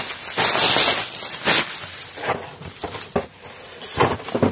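Clear plastic packing material rustling and crinkling in irregular bursts as it is handled and pulled out of a cardboard box.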